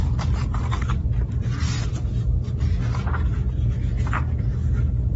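Pages of a paperback picture book being handled and flipped, with short paper rustles and light clicks, over a steady low hum.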